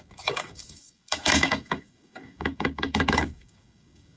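Plastic ink pad case clicking open, then a quick run of light knocks as a clear acrylic stamp block is tapped onto the ink pad to ink the stamp.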